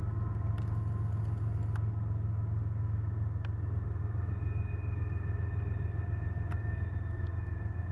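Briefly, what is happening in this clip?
CSX freight train rolling past, its string of freight cars making a steady low rumble on the rails.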